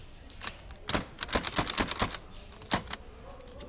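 Airsoft gun shots as sharp clicks: a rapid irregular string of about ten in just over a second, with single shots before and after.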